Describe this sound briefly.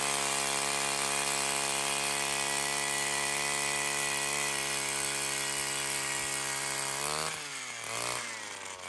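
Gas-powered ice auger running at full throttle and boring through lake ice, with a rough grinding note.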